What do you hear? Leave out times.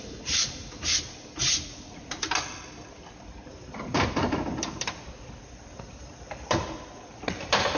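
Hard plastic clicks and knocks from handling a Canon IP2770 inkjet printer and opening its top cover.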